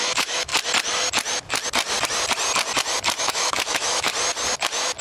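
Milwaukee cordless impact driver hammering without a break, a fast rattling train of impacts over its motor whine, as it runs out 10 mm bolts.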